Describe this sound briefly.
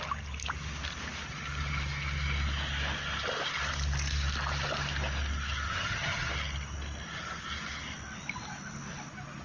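Spinning reel being cranked to bring in a hooked smallmouth bass, with water lapping at the kayak.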